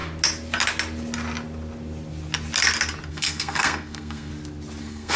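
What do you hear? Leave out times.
Irregular sharp clicks and knocks of a sword and its leather scabbard with brass fittings being handled, over a steady low hum.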